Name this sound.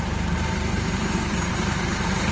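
helicopter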